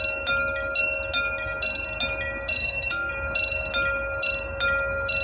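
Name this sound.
crossing bell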